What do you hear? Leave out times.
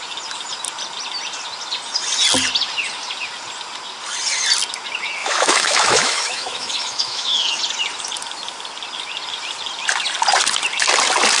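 Water sloshing and splashing in short, irregular bouts.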